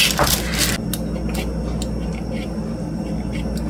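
Hands handling a thin paper napkin against a small wooden birdhouse: a brief paper rustle in the first second, then faint light taps and scrapes.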